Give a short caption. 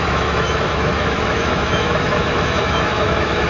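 Shantui DH17 crawler bulldozer working soil: diesel engine running steadily while the steel tracks travel, the whole sound slowly growing quieter as the machine moves off.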